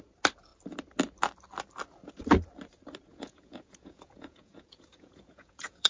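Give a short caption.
A person biting and chewing a block of chalk: repeated sharp crunches and crackles in quick runs.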